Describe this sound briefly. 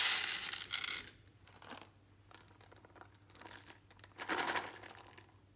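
Small hard plastic cases being handled and opened: clicks, rattles and scrapes in a string of short bursts with quiet gaps between.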